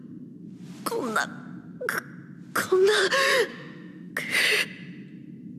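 A man gasping and panting hard for breath: a handful of ragged gasps, the middle one carrying a wavering voiced groan, over a low steady background hum. The gasping is that of someone exhausted and shaken after nearly dying.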